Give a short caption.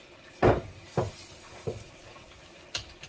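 Kitchen utensils and containers being handled and set down.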